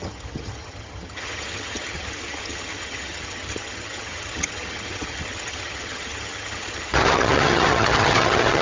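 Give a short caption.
Light rain falling, with a few scattered ticks and knocks.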